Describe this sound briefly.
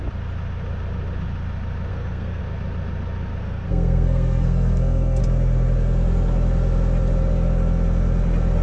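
Tractor engine running steadily while it pulls a mole plough through the ground to lay water pipe.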